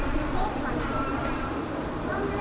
park window - brass band, winds, church bells ...